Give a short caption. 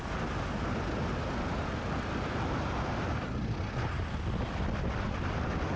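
Racing kart engine running hard under the driver, heard onboard over the steady rush of the kart at speed.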